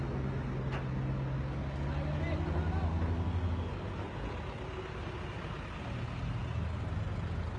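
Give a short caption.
Heavy truck engines running close by in stopped traffic, the low engine note shifting up and down in pitch as vehicles rev and move, with indistinct voices in the background.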